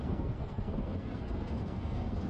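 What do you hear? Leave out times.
Vintage Manx Electric Railway tramcar running along the line, its wheels rumbling steadily on the rails.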